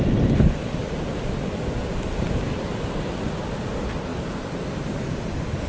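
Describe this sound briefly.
Pacific Ocean surf breaking and washing up a flat sand beach, overlaid by wind buffeting the microphone in gusts as a low rumble.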